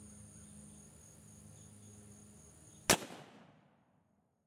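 A single shot about three seconds in from an Uberti replica Colt 1847 Walker .44 cap-and-ball revolver, loaded with birdshot over 40 grains of black powder. The report rings and dies away within about a second. Before it, a steady high buzz of insects.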